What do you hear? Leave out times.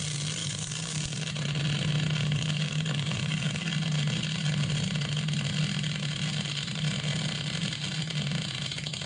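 Miller Millermatic 252 MIG welder arc laying one long continuous bead on a steel hitch plate.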